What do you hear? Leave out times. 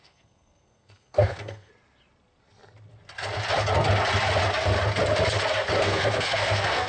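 LG front-loading washing machine running with loose debris in its drum: loud clattering and rattling over a steady motor hum.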